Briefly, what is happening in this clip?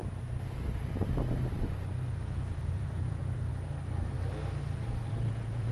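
Moped engine running steadily while riding, with wind noise on the microphone.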